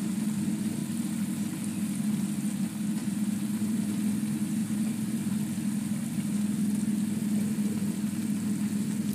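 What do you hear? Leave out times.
Large pot of rice boiling on a gas stove: a steady low rumble with a faint hiss above it.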